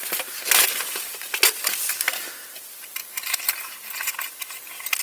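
Fishing tackle being handled, spoon lures among it: two sharp clicks about a second apart, then small scattered ticks and rustles that grow fainter.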